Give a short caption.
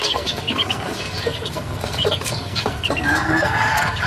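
Ducklings pecking feed from a stainless steel bowl: a dense, uneven patter of bills tapping on the metal. Short high peeps are scattered through it, with a few longer, lower bird calls.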